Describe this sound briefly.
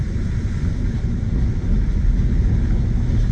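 Inside the cab of a Ford F-150 pickup rolling along a dirt road: a steady low rumble of tyres and engine.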